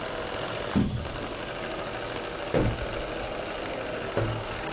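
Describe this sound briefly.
A 5cc two-cylinder double-acting oscillating (wobbler) steam engine running steadily at speed, a fast even mechanical chatter, over a strong steady hiss. A few short low knocks are scattered through it.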